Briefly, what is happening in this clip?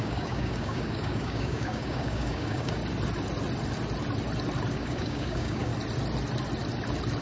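Small garden-pond waterfall: water spilling steadily over a stone ledge into the pond with a continuous splashing trickle.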